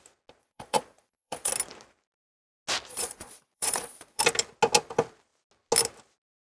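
Ratchet with a 10 mm socket backing out the bolts that hold the PCM to the firewall: short runs of sharp ratchet clicks with pauses between, stopping about five and a half seconds in.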